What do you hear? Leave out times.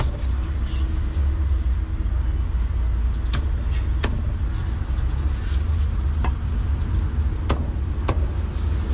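Heavy cleaver chopping roast duck and roast pork on a thick round wooden chopping block.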